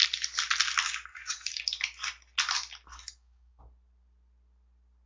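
Biting into a flaky durian pastry: a dense, crackling crunch of crisp pastry crust lasting about three seconds, then stopping.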